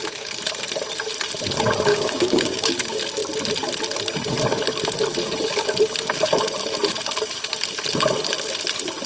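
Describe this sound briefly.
Underwater sound picked up by a camera held beneath the surface: a steady rush of moving water with bubbling and scattered sharp clicks.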